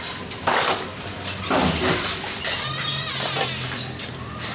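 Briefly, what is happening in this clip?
Two Labrador retrievers snuffling and licking close up, in short noisy bursts.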